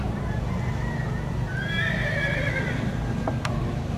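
A horse whinnies once, a high call lasting about a second starting about two seconds in, followed by two sharp knocks near the end.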